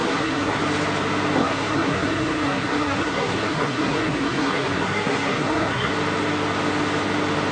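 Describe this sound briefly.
Microwave oven running mid-cycle.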